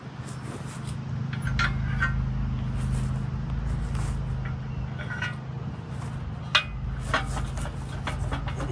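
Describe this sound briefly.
A steady low engine hum runs through.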